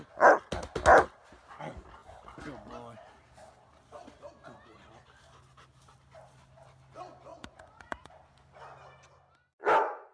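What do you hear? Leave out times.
Large pit bull barking.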